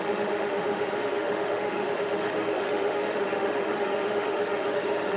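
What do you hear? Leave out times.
1952 Monarch Series 60 engine lathe running steadily during a light finishing cut on a taper, with the compound under power feed. Its gearing and spindle give a constant mechanical hum with several held tones.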